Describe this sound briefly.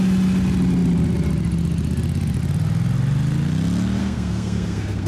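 Tuned Audi R8's 4.2-litre V8, loud, pulling away at low speed.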